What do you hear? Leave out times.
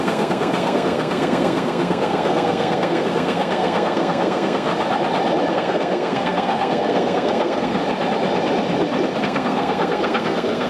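A train of British Rail Mk1 coaches rolling past close by, wheels clattering over the rail joints.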